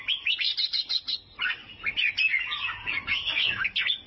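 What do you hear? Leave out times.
Caged albino bulbul singing.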